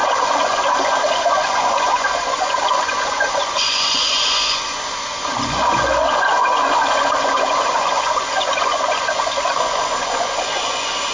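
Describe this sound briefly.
Scuba divers' regulator breathing heard underwater.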